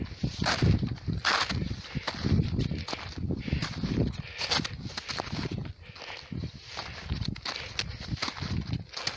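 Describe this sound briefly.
Footsteps of a hiker walking uphill on patchy snow and dry grass, one step after another.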